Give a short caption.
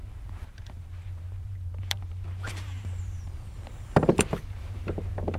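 Scattered clicks and knocks from a fishing rod and reel being handled aboard a plastic kayak.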